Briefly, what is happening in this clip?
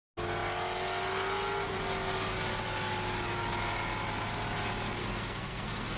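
Car engine and road noise at highway speed, heard inside a moving car, the engine pitch rising and falling as it speeds up and eases off.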